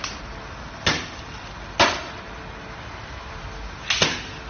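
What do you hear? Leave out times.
Lithium battery cells under a nail-puncture test: a series of sharp pops, about five, the last one doubled, over a steady hiss.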